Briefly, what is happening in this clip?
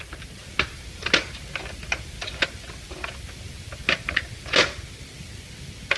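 Plastic clicks of a toy claw machine's push buttons being pressed to work the claw: sharp single clicks at irregular intervals.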